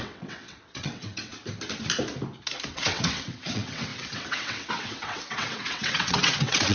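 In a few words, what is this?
footsteps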